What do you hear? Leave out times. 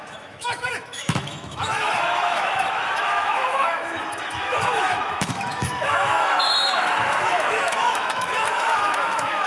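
Volleyball rally in a large, nearly empty indoor hall: repeated sharp smacks of the ball being served, dug, set and spiked, with players' shouts echoing between hits. It ends in excited shouting as a team celebrates winning the point.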